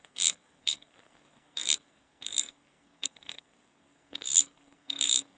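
Freshly cleaned and lubricated Craftsman 1/2-inch drive ratchet worked back and forth by hand: about ten short bursts of pawl clicking at an irregular pace. The audible click, which it did not have before the service, shows the reassembled pawl mechanism is engaging again.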